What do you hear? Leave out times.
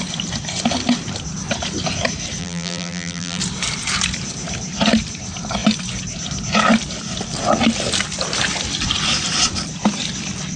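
Intermittent splashes and sloshes in shallow swamp water and mud, a dozen or so short sharp ones scattered through, over a steady low background noise.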